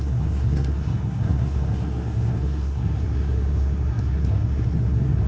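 Semi-truck diesel engine running steadily under way with road noise, a constant low drone.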